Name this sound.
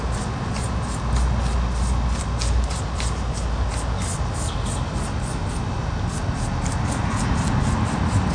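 paintbrush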